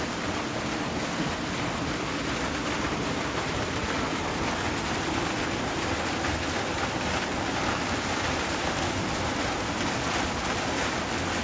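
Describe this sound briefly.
Waterfall pouring down a rock face into a plunge pool: a loud, steady rush of falling water.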